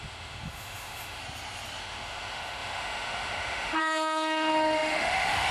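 EP07 electric locomotive approaching, its running noise rising steadily. About four seconds in it sounds its horn once, a single steady tone lasting just over a second. The noise of the train grows broader and louder after the horn.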